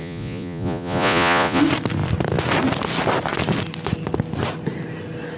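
Handling noise as a phone is moved and propped up: a rustling swish about a second in, then a run of light clicks and knocks.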